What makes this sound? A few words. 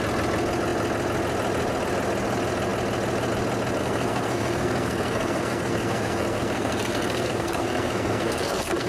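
engine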